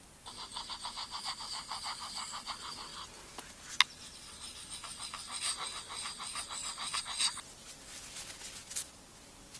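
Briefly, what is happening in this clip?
Wood being worked with hand tools: scattered sharp knocks and clicks.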